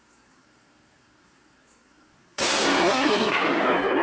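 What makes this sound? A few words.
rifle shot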